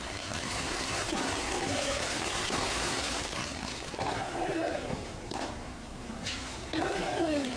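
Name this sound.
tennis rally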